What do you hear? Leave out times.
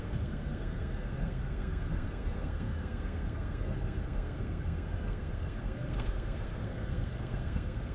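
Steady low rumble of a vehicle heard from inside its cabin as it drives slowly through deep snow, with a few faint ticks.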